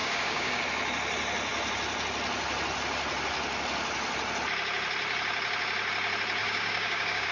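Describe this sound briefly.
Eicher 548 tractor's diesel engine running steadily, driving a PTO-powered threshing machine whose drum turns at speed, a continuous loud mechanical running sound.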